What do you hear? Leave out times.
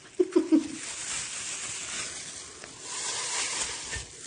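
Thin plastic food bag crinkling and rustling as hands work a ball of dough into it.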